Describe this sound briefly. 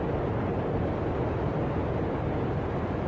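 Blizzard wind blowing steadily, a low rushing noise.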